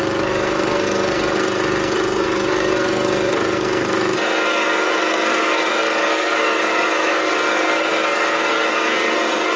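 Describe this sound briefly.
Hatlapa V150 reciprocating ship's air compressor, rated 30 bar and driven by a 30 kW electric motor at 1800 rpm, running steadily under pressure.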